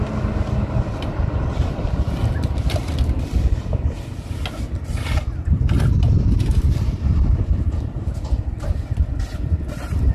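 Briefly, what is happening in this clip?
A truck engine running nearby.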